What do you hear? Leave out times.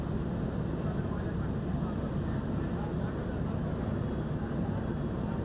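Fire engine's diesel engine running steadily to drive its water pump, a constant low drone, with people talking faintly nearby.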